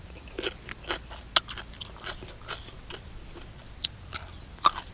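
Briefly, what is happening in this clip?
A person chewing and biting crunchy food close to the microphone, with many short wet crunches: mouthfuls of spicy seafood papaya salad with crunchy jellyfish.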